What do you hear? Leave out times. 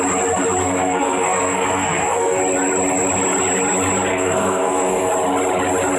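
Twin Turbomeca Astazou turboprop engines of IA-58 Pucará ground-attack aircraft taxiing close by.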